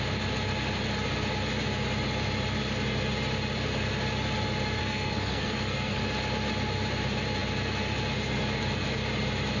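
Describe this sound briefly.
Tractor engine running steadily while pulling a New Holland round baler through the hay, the baler's machinery turning with it. Heard from inside the tractor cab.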